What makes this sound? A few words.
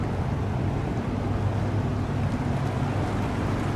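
ferry engine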